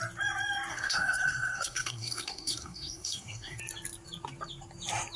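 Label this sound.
chicken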